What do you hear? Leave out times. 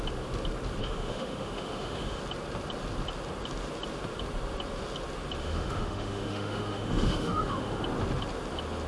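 Car cabin noise while driving in heavy rain: steady road and engine hum, with rain and the windshield wipers on the glass.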